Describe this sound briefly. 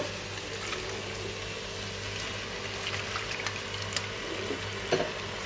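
Marinated chicken pieces scooped by hand into hot masala in an earthenware pot: soft wet plops and a faint sizzle, over a steady low hum.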